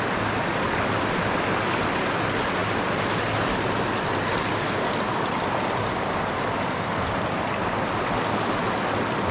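Creek water rushing steadily over a shallow rocky riffle.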